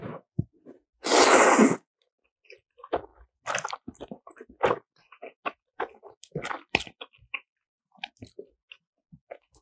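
A person eating jjajang-ramen noodles into a close microphone: one loud slurp about a second in, then chewing with many short wet smacks and clicks of the mouth.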